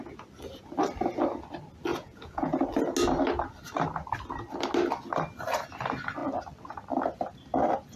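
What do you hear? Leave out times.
Irregular plastic clicks, knocks and scraping as a new motor is worked by hand into the plastic housing of an Arnica Bora 4000 vacuum cleaner.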